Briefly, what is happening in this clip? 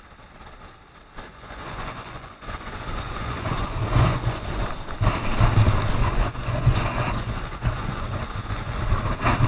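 Running water of a shallow rocky stream, mixed with wind buffeting and handling rustle on a body-worn camera.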